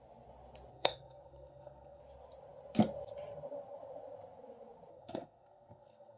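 Three sharp clicks and knocks, about half a second in, about two and a half seconds in and near the end, the middle one loudest, as a plastic acrylic paint bottle and a clear plastic palette lid are handled and set down on a tabletop.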